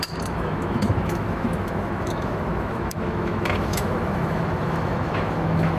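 Light metallic clicks and clinks from hands working on the boat engine's throttle and shutoff cables, over a steady low mechanical hum that grows a little louder near the end.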